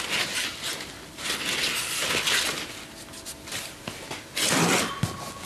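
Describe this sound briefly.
Brown paper wrapping and packing tape crinkling and tearing as a cardboard parcel is unwrapped and opened.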